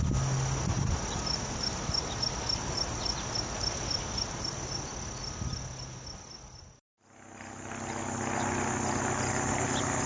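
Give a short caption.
Insects trilling in a summer prairie field.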